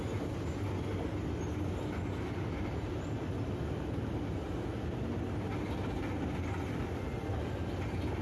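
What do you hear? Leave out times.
Steady low rumble of shopping-mall ambience.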